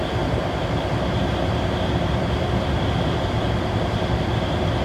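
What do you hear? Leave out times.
Steady, loud rumble of a tour boat's engine mixed with wind on the microphone, with a faint steady high whine.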